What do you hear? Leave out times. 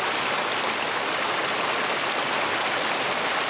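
Rushing water of a woodland stream and its waterfalls, a steady, dense hiss with no breaks.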